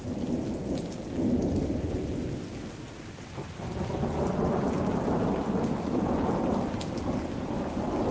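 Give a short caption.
Thunderstorm: steady rain falling with rolling thunder.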